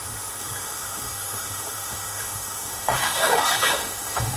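Cooking oil poured into a pot: a short pouring splash about a second long about three seconds in, followed by a brief dull knock.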